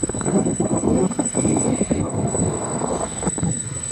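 Wind buffeting the camera microphone: a loud, uneven rushing with gusty surges.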